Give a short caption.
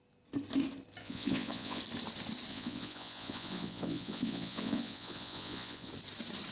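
A gloved hand tossing olives with grated carrot and chopped vegetables in a plastic bowl.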